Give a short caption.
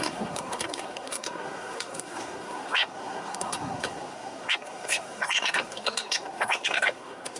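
Steel C-clamp being screwed down by its T-handle to push a brake caliper piston back into its bore: scattered metal clicks and clatter from the clamp.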